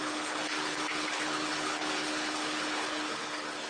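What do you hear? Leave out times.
Short metallic clicks and clinks of a small wrench on the oil drain plug of a small engine as the plug goes back in, about eight of them, over a steady machine hum.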